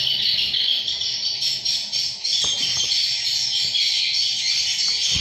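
Dense, continuous high-pitched twittering of edible-nest swiftlets in a swiftlet house, many overlapping chirps, with a few low thumps near the end.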